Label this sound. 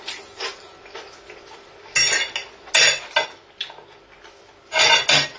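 cutlery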